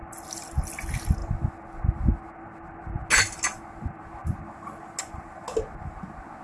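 Steel spoon stirring thick cake batter of flour, curd and milk in a steel bowl: wet squelching and dull knocks, with a few sharp scrapes and clinks of the spoon against the bowl, the loudest around three seconds in.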